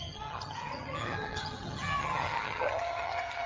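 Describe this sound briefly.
Basketball bouncing on a hardwood gym floor during play, amid the calls of players and spectators, all echoing in the gym.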